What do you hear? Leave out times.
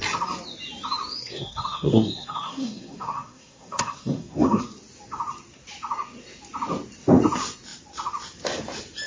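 A metal spatula knocking and scraping as cooked rice is dropped onto a steel plate, a few knocks louder than the rest.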